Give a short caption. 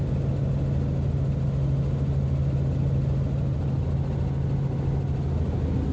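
Helicopter in flight heard from inside the cabin: a loud, steady drone of rotor and engine.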